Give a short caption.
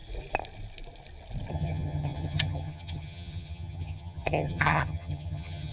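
Underwater gurgling and bubbling from a diver in the water, with scattered sharp clicks and knocks and a low rumble.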